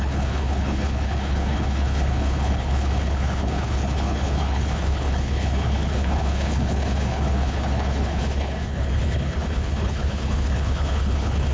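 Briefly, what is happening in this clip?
Helicopter cabin noise: the steady, deep drone of the rotor and turbine heard from inside the cabin.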